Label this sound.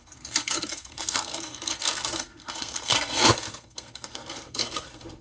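plastic packaging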